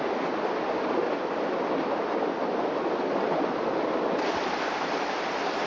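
A high, fast-flowing river rushing steadily, a continuous hiss of moving water that turns a little brighter about four seconds in.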